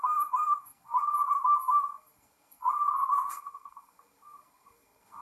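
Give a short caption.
Zebra dove (perkutut) cooing: three long rolling phrases of quick pulsed notes.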